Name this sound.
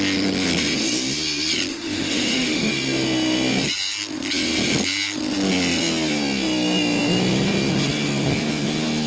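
angle grinder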